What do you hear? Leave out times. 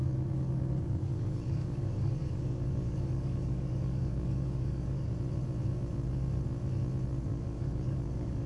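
Yamaha Rhino side-by-side's engine idling steadily with a low rumble.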